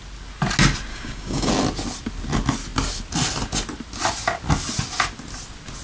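Paper and thin cardboard being handled, pressed and smoothed by hand: a sharp tap just over half a second in, then a run of short rustles and rubs as a paper strip is pressed along the cardboard.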